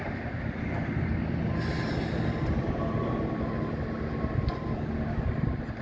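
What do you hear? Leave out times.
Steady engine drone from track maintenance machinery at work, a Nordco TRIPP tie machine and a grapple truck.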